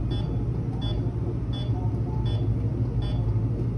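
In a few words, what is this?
patient monitor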